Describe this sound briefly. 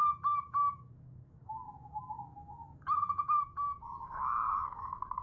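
Female zebra dove (perkutut) calling to a male.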